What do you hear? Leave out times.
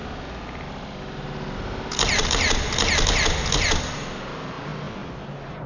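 Handling noise on a GoPro action camera, over a steady rushing background.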